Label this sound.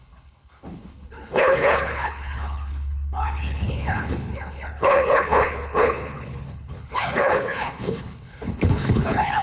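dog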